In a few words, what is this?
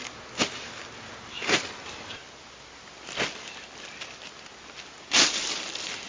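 plastic bag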